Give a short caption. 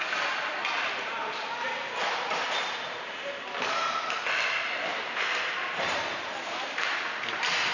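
Youth ice hockey game heard from the stands: spectators' voices and calls mixed with repeated knocks and thuds from sticks, puck and players hitting the ice and boards.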